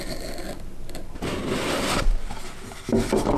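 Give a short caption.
A cardboard collectible box being opened by hand: the paper seal slit with a blade, the close-fitting lid slid off, and the foam insert rubbing against the cardboard.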